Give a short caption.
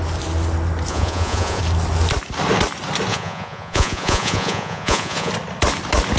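DP-12 double-barrel pump-action 12-gauge shotgun fired about fifteen times, many of the shots in quick pairs.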